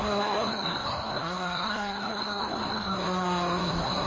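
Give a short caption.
Voyager 3 quadcopter's electric motors and propellers running, heard from on board: a steady high whine over rushing noise, with lower tones that waver up and down as the motor speeds change.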